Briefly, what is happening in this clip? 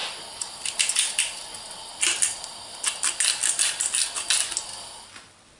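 Grasshoppers sizzling in a little hot olive oil in a frying pan, with bursts of sharp grinding clicks from salt and pepper grinders being twisted over them.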